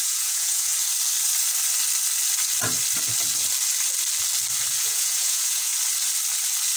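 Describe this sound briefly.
Minced meat (keema) sizzling in hot oil with fried onions in a metal kadhai: a steady high hiss.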